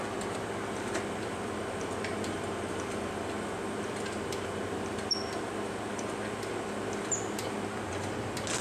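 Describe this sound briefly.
Foot-pumped hydraulic motorcycle jack raising a motorcycle toward its third safety notch: scattered sharp clicks and several short high squeaks over a steady hum.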